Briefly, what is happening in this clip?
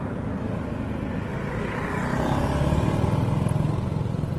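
Road traffic.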